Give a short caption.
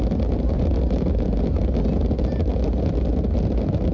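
Fireworks going off in a rapid barrage: a continuous low rumble of bursts with many small crackles running through it.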